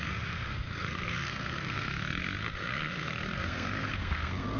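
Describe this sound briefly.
Dirt bike engine revving up and down again and again as the bike is ridden along a rough trail, heard from on board.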